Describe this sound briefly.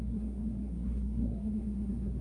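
A steady low electrical hum.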